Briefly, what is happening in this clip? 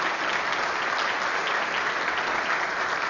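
Audience applause.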